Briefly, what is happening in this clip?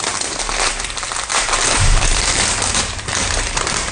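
Clear plastic packaging crinkling and rustling irregularly as it is handled and pulled open around a bundle of small bags of diamond-painting drills.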